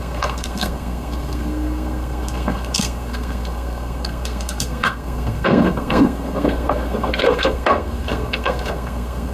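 Clicks, knocks and scrapes of a Dell T320 tower server's side cover being unlatched at its release handle and lifted off the chassis. The handling sounds are scattered, busiest in the second half.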